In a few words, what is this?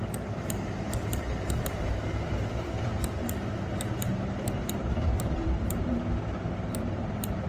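computer mouse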